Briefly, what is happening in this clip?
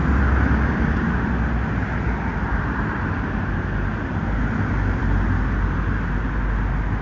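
Street traffic noise.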